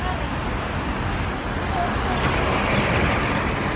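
Road traffic at a city junction: cars passing with a steady rumble. One vehicle gets louder as it goes by about two to three seconds in, and faint voices of people nearby sit under it.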